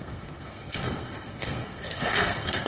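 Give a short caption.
A few faint clicks and taps from painting tools being handled on a hard counter.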